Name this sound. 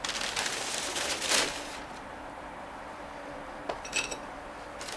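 flower pot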